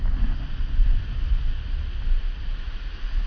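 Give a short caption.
Wind buffeting the microphone in a steady low rumble over surf washing onto the beach.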